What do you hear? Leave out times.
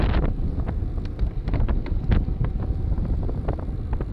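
Wind buffeting the microphone of a bicycle-mounted camera while riding on a paved road, as a steady low rumble.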